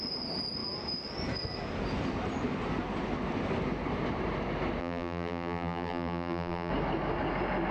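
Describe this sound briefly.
Diesel-electric multiple unit (DEMU) local train arriving along a platform, its coaches rolling past with a steady rumble and wheel clatter.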